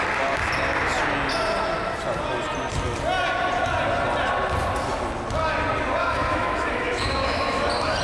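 Basketball being dribbled on a hardwood gym floor during play, repeated thuds of the ball, with voices calling out in the large gym.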